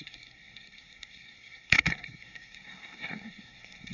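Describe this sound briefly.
Underwater ambience heard through a waterproof camera housing: a steady hiss full of faint scattered clicks, with occasional low thumps.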